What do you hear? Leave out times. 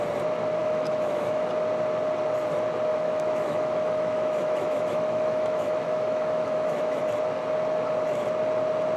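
Small milling machine's spindle motor running with a steady whine while a cutter bores a 3/8-inch hole through a thin metal plate.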